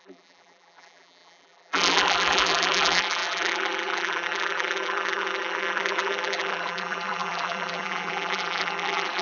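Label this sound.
jigsaw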